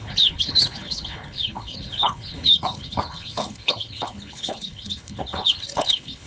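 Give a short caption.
Chick peeping: a run of many short, high peeps in quick succession, with scattered sharp clicks among them.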